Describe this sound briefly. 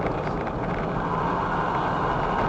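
Steady road and engine noise inside a moving Toyota MR2, picked up by the dashcam.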